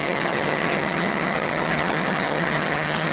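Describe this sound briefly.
Automatic wall rendering machine running steadily, its motor driving the plastering carriage up the mast with an even mechanical hum.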